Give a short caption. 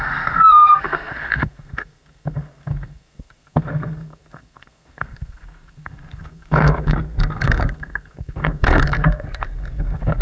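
Bicycle riding on a dirt forest path: a steady low rumble of tyres, frame rattle and wind on the microphone.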